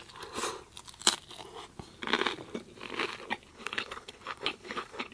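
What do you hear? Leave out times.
Close-miked eating of hard corn-shell tacos: crisp crunching bites and steady chewing, with a few louder crunches as the shells break.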